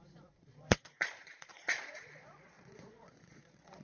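A single .22 rimfire biathlon rifle shot about a second in, followed by two lighter sharp clacks within the next second.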